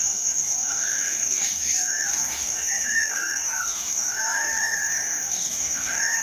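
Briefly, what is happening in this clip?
Forest morning chorus: many birds chirping and whistling over a steady high insect drone of crickets or cicadas.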